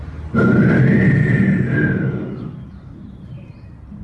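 A man's breathy blown whistle close to a microphone, imitating wind forced through a small hole in a wall: one long note that starts about half a second in, rises slightly, then slowly falls and fades out.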